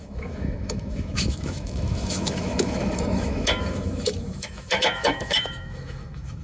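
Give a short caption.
Ratchet and socket working the bolt out of a sway bar link's lower mount on a Jeep front axle: scattered metallic clicks and clinks.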